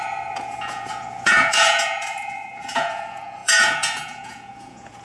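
Steel wire-spoke Ford Model A wheels knocked about as they are turned by hand: about five metallic clanks over the first four seconds, each leaving a bell-like ringing tone that dies away slowly.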